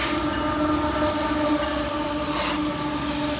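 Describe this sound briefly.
CSX GE diesel locomotives, an ES44AH leading an AC4400CW at the head of a freight train, approaching and passing close by. The engine and wheel noise builds to its loudest as the units go past.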